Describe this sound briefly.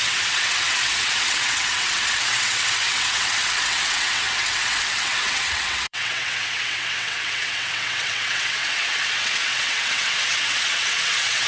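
N scale model Shinkansen trains running on Kato Unitrack viaduct track.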